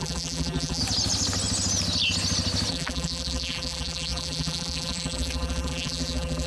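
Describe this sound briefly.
A small engine idling steadily, with a fine even pulse, while birds chirp now and then and a few sharp clicks or knocks sound.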